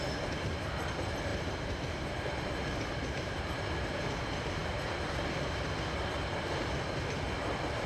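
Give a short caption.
KiwiRail freight train rolling steadily past, wagon wheels running on the rails with a continuous rumble and several steady high tones over it.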